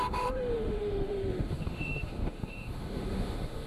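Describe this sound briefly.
Sport motorcycle engine running under throttle, its pitch climbing and holding.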